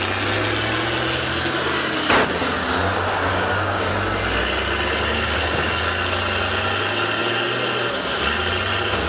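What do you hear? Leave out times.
Several school bus engines running and revving, their pitch rising and falling, as the buses drive in a demolition derby.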